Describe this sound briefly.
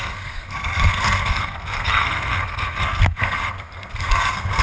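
Bicycle rattling and knocking over a rocky mountain path, with wind rumbling on the camera's microphone.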